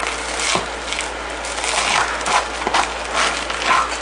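Metal serving spoon scooping baked bread and butter pudding out of a metal cake tin: faint scraping and soft tearing of the baked bread, with several light clicks of the spoon against the tin.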